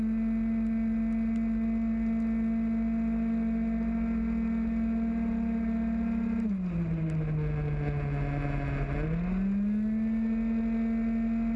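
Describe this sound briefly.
Engine of a 50cc two-stroke racing scooter, heard onboard at full throttle.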